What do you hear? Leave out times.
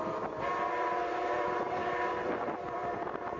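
Ex-Great Western #90, a 2-10-0 Decapod steam locomotive, rushes past in a rough noise of wind on the microphone and the moving train.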